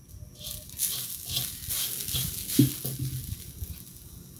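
Grated coconut tipped into a hot clay pot and stirred with a wooden spatula, a dry sizzling scrape that swells about a second in and fades over the last second or so. There is one light knock near the middle.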